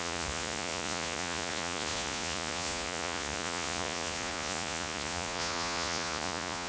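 Heavy rain pouring steadily onto a flooding lawn and patio: a constant, even hiss of falling water.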